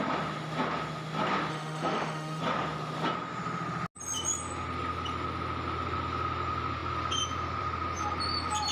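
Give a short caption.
Casagrande rotary bored-pile drilling rig at work.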